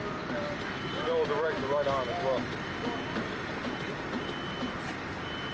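Outdoor ambience: a steady hum of traffic noise, a voice heard briefly about half a second in, and a faint high beep repeating about once a second like a vehicle's reversing alarm.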